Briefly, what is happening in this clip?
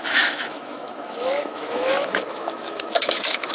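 Scattered clicks and scrapes of an aerosol can of expanding spray foam being handled at a hole in the vehicle frame.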